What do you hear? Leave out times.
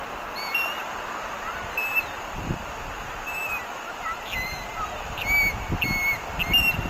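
Osprey calling.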